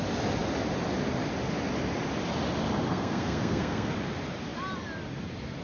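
Surf breaking and washing up a sandy beach, a steady rushing noise with wind on the microphone. A brief faint chirp about five seconds in.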